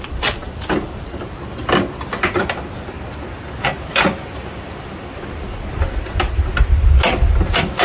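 Scattered light clicks and knocks of parts of a lawn tractor being handled. They come a few at a time through the first half, pause, then come thicker and louder near the end.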